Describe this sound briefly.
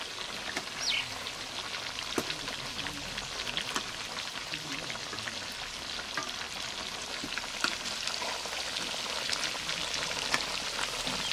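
A whole chicken sizzling as it deep-fries in hot oil in a wok, a steady hiss with scattered crackles.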